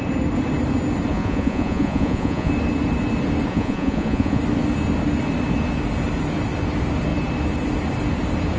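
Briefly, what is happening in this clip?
Induction quenching and tempering line for steel bar running: a steady machine hum with two constant high-pitched whines over it.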